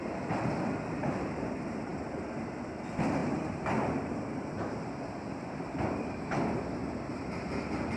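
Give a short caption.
Freight train of autorack cars rolling past close by: a steady rumble and rattle of steel wheels on rail.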